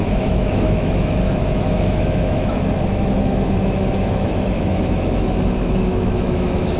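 Scania K230UB city bus driving along, heard from inside its passenger cabin: the five-cylinder diesel engine running steadily with a constant drivetrain hum, mixed with road and tyre noise.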